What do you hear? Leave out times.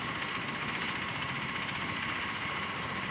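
MV-22 Osprey tiltrotors running on the ground: a steady, loud rush of rotor and turboshaft engine noise with a high, even turbine whine.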